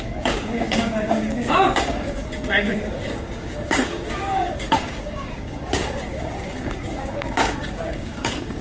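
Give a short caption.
Badminton rackets striking a shuttlecock in a rally.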